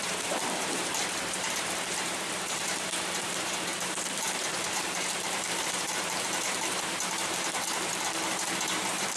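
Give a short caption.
Steady rain falling, a dense patter of drops on wet surfaces, with a steady low hum underneath.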